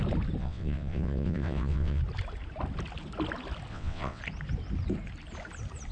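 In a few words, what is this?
kayak on water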